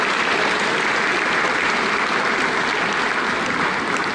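Concert-hall audience applauding: dense, steady clapping from a large crowd, easing slightly near the end.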